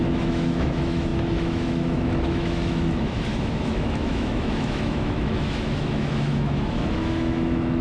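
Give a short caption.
A boat's motor running steadily under way, with wind and water rushing over the microphone.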